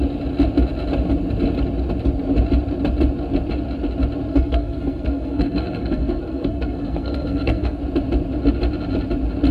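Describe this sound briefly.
Railroad speeder (track motorcar) pulling away from a stop and running along the rails.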